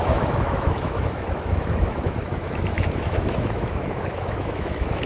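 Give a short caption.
Wind rushing and buffeting over the microphone of a rider on a moving bicycle.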